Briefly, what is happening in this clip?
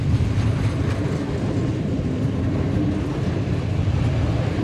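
Freight train of loaded timber wagons rolling past at close range: a steady, loud rumble with wheels clattering over the rail joints.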